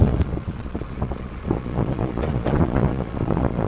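Engine of a yellow earthmoving machine running, with irregular clattering and rattling throughout, heard from inside its cab.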